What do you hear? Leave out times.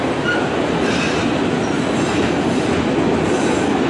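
Empty autorack freight cars rolling past on a curved track: a steady rumble and clatter of wheels on rail, broken several times by brief high-pitched screeches from the wheels.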